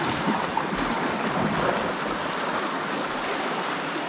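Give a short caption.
Calm sea washing against the rocks, a steady soft hiss of water with a couple of faint ticks.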